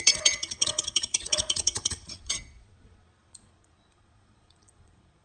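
Metal fork rapidly whisking egg and milk in a ceramic bowl, clinking fast against the bowl's sides, stopping about two seconds in.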